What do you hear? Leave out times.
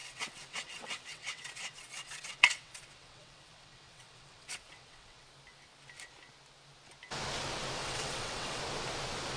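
Stones and wood being handled at a stone fire ring: a quick, uneven run of small knocks and clinks.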